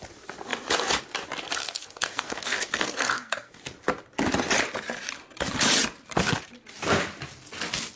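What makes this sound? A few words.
packaging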